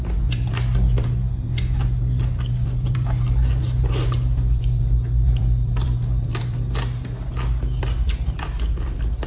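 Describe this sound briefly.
Close-up chewing of Thai green papaya salad eaten by hand.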